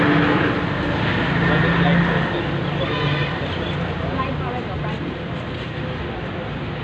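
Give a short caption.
Outdoor noise.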